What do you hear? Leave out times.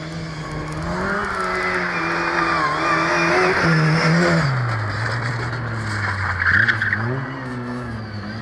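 Lada 2107's four-cylinder engine revving up and down repeatedly as the car is driven hard, with squealing tyres at times.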